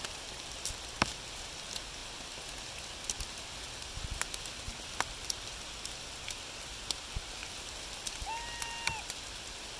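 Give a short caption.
Steady rain hissing.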